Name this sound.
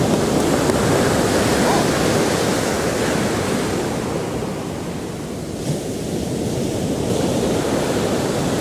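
ocean waves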